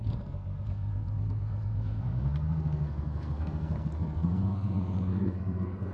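Bass boat's outboard motor running at low speed, its pitch stepping up twice: about two and a half seconds in and again a couple of seconds later.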